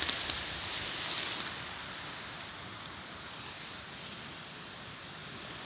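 Dry oak leaves crunching and rustling underfoot, with a sharp crunch at the start and lighter rustles for about two seconds. After that only a steady faint hiss remains.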